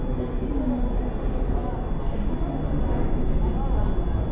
Brussels, Belgium - Singing trams at Lemonnier
The sound of trams at Lemonnier - the best tram station to listen to trams at that we have found in Brussels. There is a long tunnel and as the trams come into the station, the concrete walls amplify the amazing sound of the wheels screeching on the points. Recorded EDIROL R-09.